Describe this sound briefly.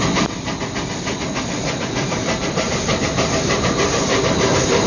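A 760 mm narrow-gauge steam locomotive running toward the listener with a steady hiss of steam. It grows louder as it comes closer.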